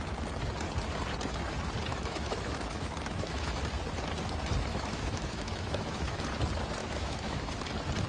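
Steady rush and patter of water spraying along the side of a pole-and-line fishing boat and churning sea, over a low engine rumble, with scattered knocks as fish are swung aboard onto the deck.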